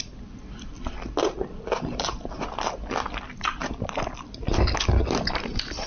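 Close-miked chewing and biting of a handful of veg fried rice with Manchurian gravy, with many short crunchy clicks that are loudest about four and a half seconds in.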